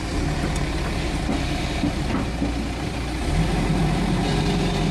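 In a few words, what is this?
excavator engine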